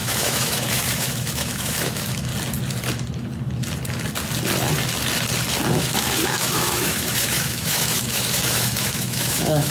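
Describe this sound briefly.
Plastic bags crinkling and rustling as they are handled.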